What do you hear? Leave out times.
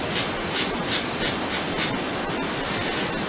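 Butterfly double-edge safety razor with a fresh blade scraping through stubble under thick shaving-soap lather.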